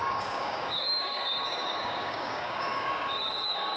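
Basketball game in a gym: a basketball bouncing on the court over the steady hubbub of players and spectators. Two high squeaks come about a second in and again near the end.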